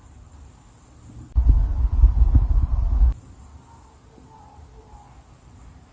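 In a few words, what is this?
rumble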